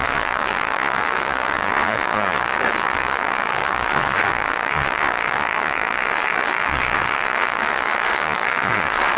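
Audience applauding steadily, fading near the end.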